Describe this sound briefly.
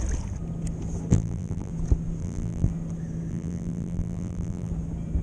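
Water splashing as a striped bass is let go beside a kayak.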